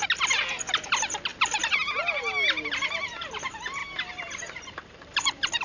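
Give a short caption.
A pack of African wild dogs giving rapid, high-pitched twittering squeals as they tug at a carcass.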